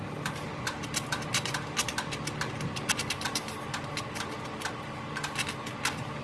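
Metal spoon spreading jam over toast on a plate: irregular crisp scrapes and clicks of the spoon on the crust, several a second, over a faint steady room hum.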